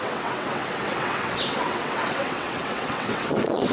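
Steady outdoor background noise with no one close by speaking, a faint short high descending chirp about one and a half seconds in, and voices starting near the end.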